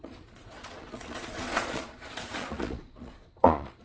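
Cardboard shipping box and the clear plastic packaging of a 3.5-inch hard drive rustling and crinkling as the drive is lifted out of the box, with one sharp knock about three and a half seconds in.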